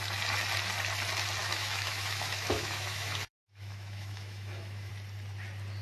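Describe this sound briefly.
Hot ghee with fried coconut bits, cashews and raisins sizzling as it is tipped from the pan into the payasam, over a steady low hum.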